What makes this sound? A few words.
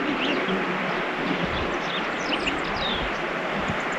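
bird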